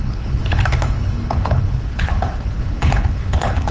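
Typing on a computer keyboard: a run of irregular key clicks as a line of code is entered.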